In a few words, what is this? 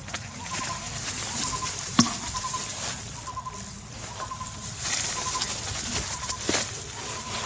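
bird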